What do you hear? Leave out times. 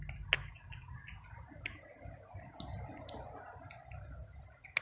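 Tabby cat crunching dry kibble.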